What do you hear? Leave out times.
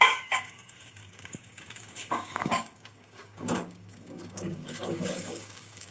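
Wooden spatula scraping and knocking in a nonstick wok as fried eggs are chopped up and stirred.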